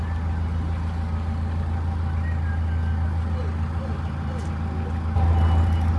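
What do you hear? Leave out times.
Narrowboat's diesel engine running steadily at low revs, a constant low hum that shifts abruptly in tone a few times.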